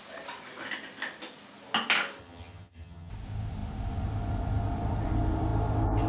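A few light clinks and taps, like dishes or glass being handled. About two and a half seconds in, these give way abruptly to a low steady drone with held tones that slowly grows louder.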